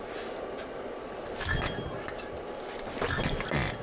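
Philip Duclos Odds n Ends model hit-and-miss engine being turned over by hand by its flywheels: three short bursts of turning-over noise, about one and a half seconds in and twice near the end, each dying away quickly without the engine firing. It is a failed start that the builder puts down to the cast iron piston rings losing compression.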